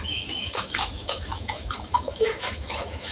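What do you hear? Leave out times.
Close-miked eating of a paneer momo: biting and chewing, with many small wet clicks and smacks from the mouth.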